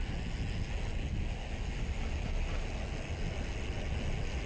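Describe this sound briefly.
Wind buffeting the microphone of a camera riding on a moving road bicycle: a steady, fluttering low rumble.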